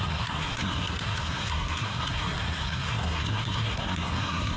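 HO scale model train running on the layout track: a steady rumble and hiss with many irregular light clicks from the wheels on the rails.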